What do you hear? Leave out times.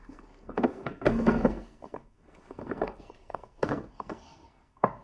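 Plastic body of a Makita electric lawnmower being turned over and shifted on a metal work bench: a series of thunks, knocks and short scrapes.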